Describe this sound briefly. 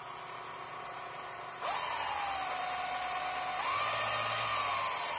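MY1018 brushed electric motor driving the bicycle's chain, running with a whistle-like whine and no bearing noise on its new, grease-packed bearings.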